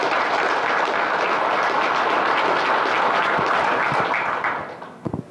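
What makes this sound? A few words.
applause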